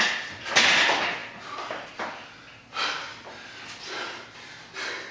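Hard, gasping breaths of an athlete worn out near the end of a seven-minute all-out workout of thrusters and chest-to-bar pull-ups, about one a second. Knocks and rattles come from the steel pull-up rig as he kips on the bar.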